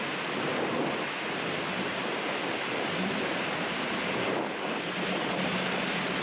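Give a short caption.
Steady rushing of wind and water on the deck of a fjord cruise boat.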